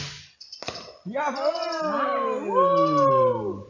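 Two sharp clicks, then several people's voices overlapping in long, wordless, sliding tones for nearly three seconds, mostly falling in pitch.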